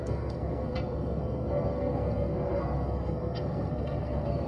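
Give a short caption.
Borewell drilling rig's engine running steadily.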